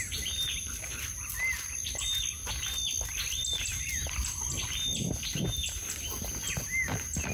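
Birds calling, short arched notes repeated about twice a second, over a steady high-pitched insect drone.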